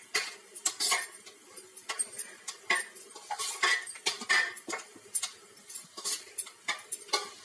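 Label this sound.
spatula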